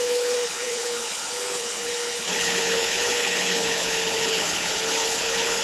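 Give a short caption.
Electric drill in a bench holder spinning a polishing wheel, its motor holding a steady whine that wavers and dips briefly as brass parts are pressed against the wheel, with the rasp of metal being buffed underneath.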